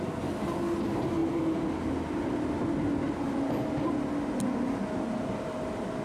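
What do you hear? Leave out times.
Onboard running sound of a Seibu New 101 series resistance-controlled electric train: wheel-on-rail rumble with the traction motor and gear hum, which sinks slightly in pitch and fades as the train slows alongside a station platform.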